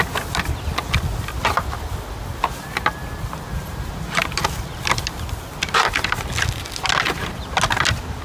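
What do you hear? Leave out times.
Two fallow deer bucks fighting, their palmate antlers clashing and rattling together in irregular bouts of sharp clacks, with short lulls between bouts as they push and twist.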